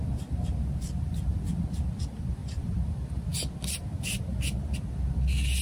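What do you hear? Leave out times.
A foam paint brush stroking and dabbing paint onto paper.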